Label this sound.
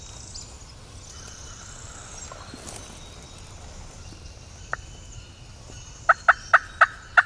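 turkey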